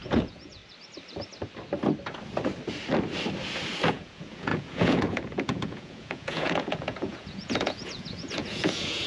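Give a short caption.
Plastic kayaks being untied and slid off a car's roof rack: a busy run of knocks, clunks and scrapes of the hulls on the rack and roof, with rope and straps rustling.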